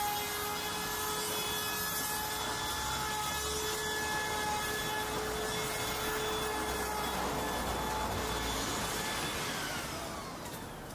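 A vehicle passing: a steady whine with several tones over a rushing noise, which builds, then drops in pitch and fades as it moves away.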